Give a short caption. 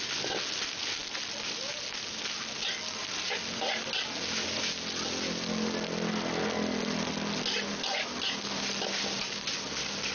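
Fried rice with egg, meat and carrot sizzling in a hot wok as a metal spatula stirs and turns it, with irregular sharp scrapes and clinks of the spatula against the pan.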